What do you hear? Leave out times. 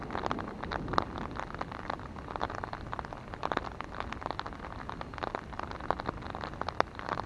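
Rain hitting a handheld umbrella, a steady rush of many quick drop hits on the fabric.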